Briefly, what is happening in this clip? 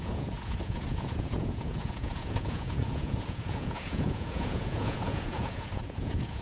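Wind buffeting the camera's microphone: a low, fluctuating rumble with gusts and no speech.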